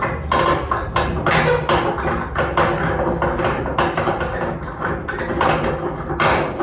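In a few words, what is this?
tap wrench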